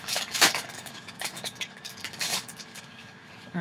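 A small plastic packet being handled and opened by hand: a quick run of sharp crinkles and clicks that thins out and stops with about a second to go.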